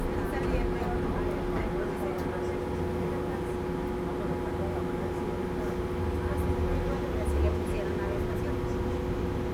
Soundscapes > Urban
Estaciones Refugio y Juarez
Public address system announcing arrival to Refugio and Juárez train stations in Guadalajara, México. This is a long one, as it includes the trip between the two stations and also the ambience sounds of going out to the street.